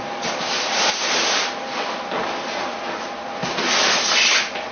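Cardboard and styrofoam rubbing and scraping as a cardboard box is slid off a styrofoam packing box, and the foam box is pushed across a wooden workbench, with a short knock at the start and the loudest scraping about four seconds in.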